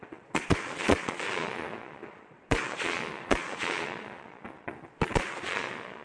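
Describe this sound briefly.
Fireworks going off.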